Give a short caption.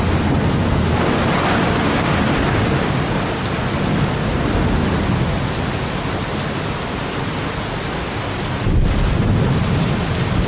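Steady rain with thunder.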